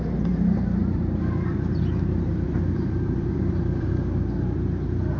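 Motor vehicle engine running nearby: a steady low rumble that eases off slightly just after the start, then holds even.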